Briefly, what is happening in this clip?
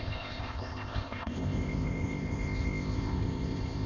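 Mi-17 transport helicopter in flight with its water bucket slung below.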